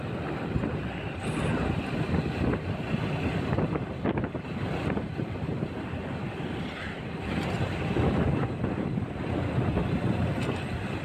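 Motorcycle engine running as the bike rides along a paved road, heard as a steady low rumble.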